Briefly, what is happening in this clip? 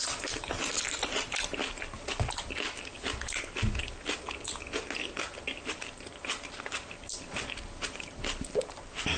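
Close-miked ASMR eating of a meal of fries, bok choy, rice and jack mackerel in tomato sauce.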